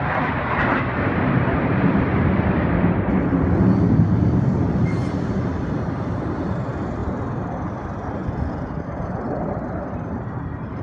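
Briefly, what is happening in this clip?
Jet aircraft flying past.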